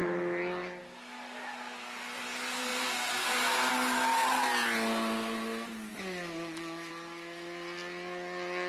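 Peugeot 106 hill-climb car's four-cylinder engine running at high revs, its pitch holding steady between steps down, once about a second in and again in a falling drop around five and a half seconds in.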